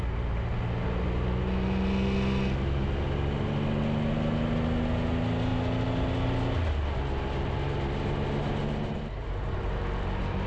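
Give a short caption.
Triumph Tiger 1200 motorcycle engine under way and accelerating.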